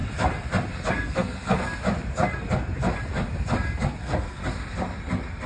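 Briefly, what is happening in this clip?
Strasburg Rail Road No. 90, a 2-10-0 steam locomotive, working past with a fast, even beat of exhaust chuffs over a steady hiss of steam.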